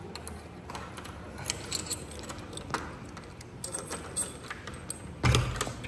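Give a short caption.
Keys jangling.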